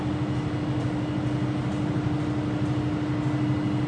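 Generator set driving a Leroy Somer 1,180 kW alternator, running steadily at 1500 rpm on a light load of about 100 kW in parallel with the mains: a loud, even machine hum with a strong single tone, and faint high ticks about twice a second.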